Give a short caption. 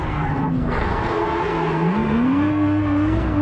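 Car engine revving hard through a drift run, its pitch climbing and falling again and again as the throttle is worked, with tyres squealing and skidding.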